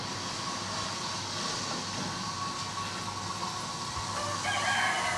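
A steady background hiss, and near the end one long animal call with a slightly falling end.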